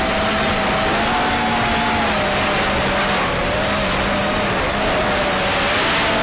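An FPV racing quadcopter's motors and propellers whining steadily in flight, the pitch wavering gently with throttle, over a loud rush of wind noise on the onboard microphone.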